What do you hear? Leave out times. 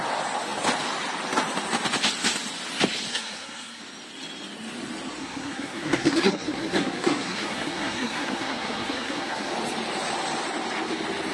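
Vehicle noise, with many sharp clicks and knocks throughout.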